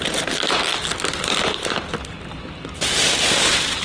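Crinkling and crackling of packaging as a small cardboard box of chocolate is torn open, dropping quieter about two seconds in. A plastic bag then rustles loudly near the end.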